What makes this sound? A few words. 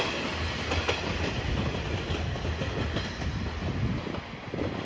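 train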